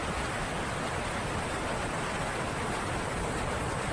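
Aluminium stovetop pressure cooker whistling: steam hissing steadily out past the weight on its vent as the cooker reaches full pressure. Each such whistle is counted to time the cooking.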